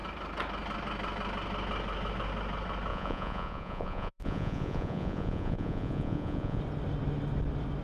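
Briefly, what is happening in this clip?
Rescue van's engine idling steadily.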